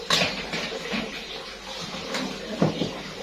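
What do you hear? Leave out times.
A few sharp knocks and clatters of a metal baking pan being loaded onto an oven rack and the oven door being shut.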